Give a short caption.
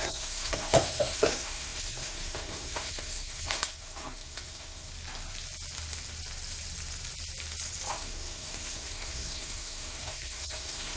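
Chopped onion, tomato and carrot sizzling steadily as they fry in a metal kadhai over a gas flame, with a wooden spatula now and then knocking and scraping against the pan.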